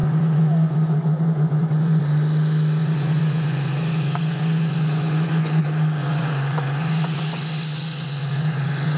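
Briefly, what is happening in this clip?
Pulling tractor's engine running hard at high, steady revs through a pull.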